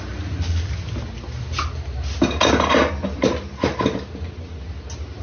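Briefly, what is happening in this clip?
Metal clinking and knocking as a knobby wheel is handled and fitted onto an ATV's splined rear axle.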